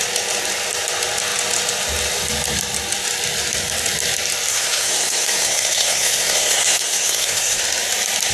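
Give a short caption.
KATO N-gauge 787 series model train running on its track: a steady whirring hiss of the small motor and wheels with rapid light clicking.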